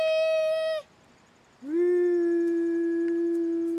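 Voices holding two long sung notes. A high drawn-out 'bye' stops about half a second in, and after a short pause a lower note is held steady to the end.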